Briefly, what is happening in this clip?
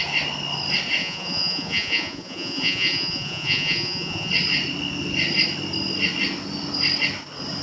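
Crickets chirping at night.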